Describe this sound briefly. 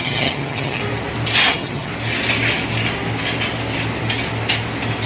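Fingers pressing a ball of mashed potato into crushed dry Maggi noodles: faint, scattered crunching and rustling of the noodle crumbs.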